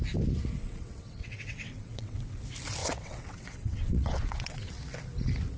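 Irregular footsteps crunching on dry grass and stony ground, a handful of separate steps, with a brief higher-pitched call about one and a half seconds in.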